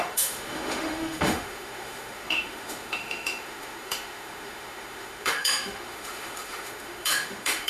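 Kitchen clatter: a spoon clinking in a small glass jar among knocks of dishes and utensils on the counter. The loudest sound is a single heavy knock about a second in.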